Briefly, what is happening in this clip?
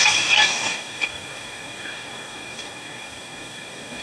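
Clear acrylic stamp block being dabbed onto an ink pad.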